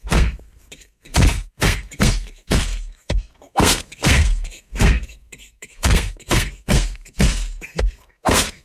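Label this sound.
handling thumps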